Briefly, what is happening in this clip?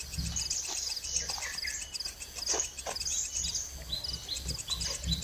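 Tropical forest ambience: insects trilling steadily in a fast, pulsing chorus, with birds chirping over it. A few short rustles and knocks come from a tarp being spread on leaf litter.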